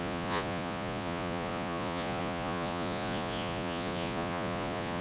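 Steady outdoor background hiss with faint short chirps, broken by two short sharp clicks, about half a second and one and a half seconds in.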